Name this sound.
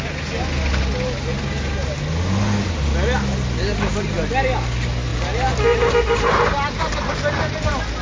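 car engine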